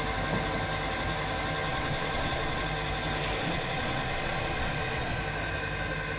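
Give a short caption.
Small electric motors of a model automatic car-parking mechanism at work.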